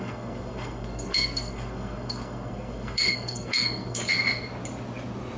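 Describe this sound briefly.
Metal fork clinking against a glass pickle jar while fishing out a pickle.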